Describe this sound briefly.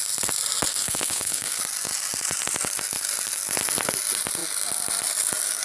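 Stick (shielded metal arc) welding on steel tubing: the electrode's arc sizzling steadily with rapid sharp crackles and pops.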